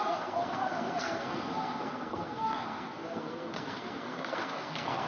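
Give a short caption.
Indoor ice hockey game heard from the stands: a steady murmur of voices from spectators and players, broken by sharp clacks of sticks and puck.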